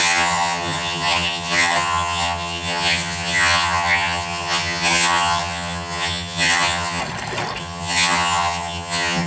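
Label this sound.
spatula stirring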